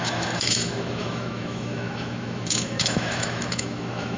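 Metal fidget spinner clicking and clinking sharply as it is handled and flicked, in two short clusters: one a little under a second in, the other near three seconds in.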